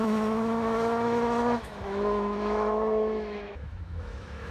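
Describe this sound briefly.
Historic rally cars, among them a Triumph TR7 and a Mk2 Ford Escort, driving flat out on a gravel forest stage in several separate passes. Each engine note rises under acceleration and dips sharply at gear changes and lifts.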